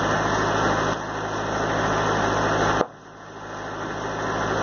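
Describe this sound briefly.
Wood-Mizer portable band sawmill running steadily, its engine and saw making a loud, even noise.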